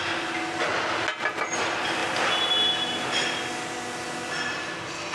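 Steady loud machinery noise in an aluminium casting foundry, with a knock about a second in and a short high squeal about halfway through.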